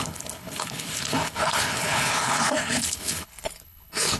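Knife slicing through a raw salmon fillet on a wooden cutting board: soft, wet cutting strokes. Near the end it goes quieter, with one short sound as a cut slice is peeled off the fillet.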